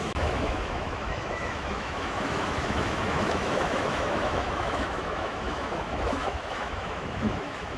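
Sea waves washing steadily against a rocky shore, with wind rumbling on the microphone.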